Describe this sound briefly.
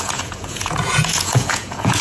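Paper rustling and crinkling as a small paper notebook is handled and its pages lifted.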